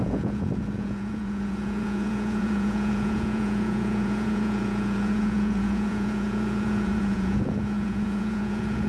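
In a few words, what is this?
backhoe engine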